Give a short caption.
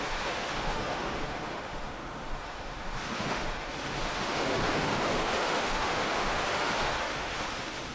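Sea waves breaking and washing up the shore.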